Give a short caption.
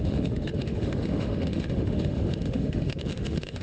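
Storm-force wind buffeting the microphone in a steady loud roar, with hailstones hitting the car's roof throughout in a dense spatter of impacts.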